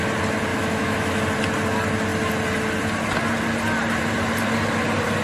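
Excavator's diesel engine running steadily, a constant hum whose pitch drops about halfway through.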